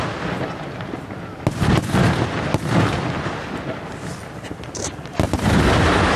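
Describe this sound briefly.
Aerial fireworks shells bursting in a display.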